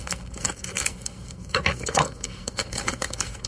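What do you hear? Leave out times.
Pokémon trading cards being handled.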